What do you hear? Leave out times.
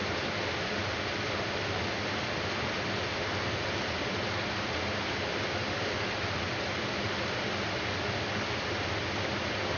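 Fisher & Paykel AquaSmart top-loading washing machine in a steady high-speed spin: an even rushing of air and water thrown off the spinning tub, over a faint steady motor hum.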